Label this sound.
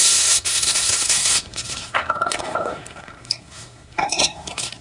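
aerosol spray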